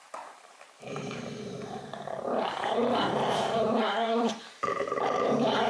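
A dog growling in two long stretches, the second starting about four and a half seconds in: a warning growl in a standoff with another dog over a treat-dispensing toy.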